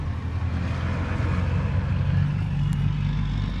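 A vehicle engine running: a steady low hum with a rushing noise over it.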